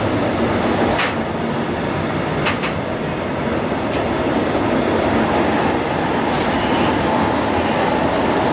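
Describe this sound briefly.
An SBB Re 10/10 locomotive pair (Re 4/4 II and Re 6/6) hauls a heavy container freight train slowly uphill past the listener, climbing under load, and the sound swells as it draws near.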